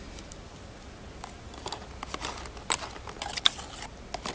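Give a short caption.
A plastic spoon scraping and clicking against the walls of a plastic food tub while a small copper ring is stirred about in a liquid bath.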